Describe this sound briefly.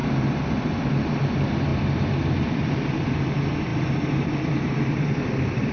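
JCB backhoe loader's diesel engine running steadily, a constant low hum.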